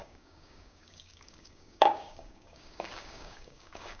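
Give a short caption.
A hand squeezing and kneading a thick gram-flour batter of chopped potato, onion and rocket leaves in a plastic bowl.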